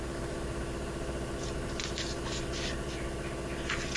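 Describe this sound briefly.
Steady electrical hum under a pause in the narration.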